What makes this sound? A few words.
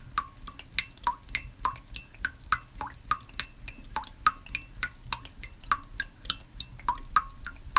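dripping water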